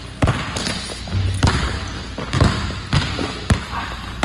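Basketball dribbled on a hard indoor court: about six sharp bounces at an uneven pace.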